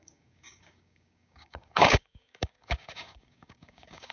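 Handling noise from the recording device being grabbed and moved: a loud rustling scrape about two seconds in, then a few sharp clicks and knocks.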